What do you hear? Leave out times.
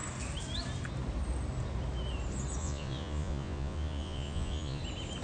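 Small birds chirping on and off over a steady low background hum.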